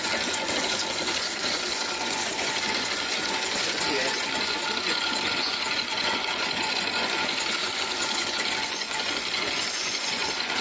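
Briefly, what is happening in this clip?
Fishing reel on a light jigging rod giving a fast run of fine metallic clicks, the reel worked against a hooked fish that is bending the rod hard.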